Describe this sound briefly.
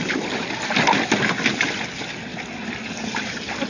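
A boxer dog splashing and sloshing in the shallow water of a plastic kiddie pool, pawing and dunking its head after a floating toy ball, in irregular bursts of splashing.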